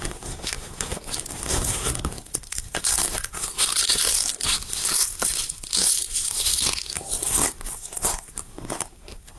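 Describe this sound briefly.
Crunching and chewing of thin, crisp cassava chips close to the microphone. Loud bursts of sharp crackles come a few times, with softer chewing between them.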